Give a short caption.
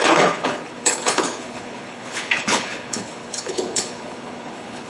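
A hand tool clinking and scraping against a Land Rover's rusty rear drum brake as the brake shoe adjuster on the backplate is worked: scattered metallic clicks.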